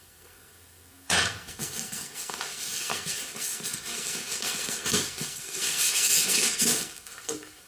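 Styrofoam packing insert being worked up and out of a cardboard box. There is a sharp knock about a second in, then a long stretch of foam scraping and rubbing against the cardboard, with a sharp click about five seconds in.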